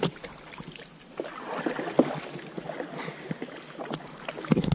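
Wooden canoe being paddled: the paddle dips and pulls through the water with light splashes and scattered short knocks.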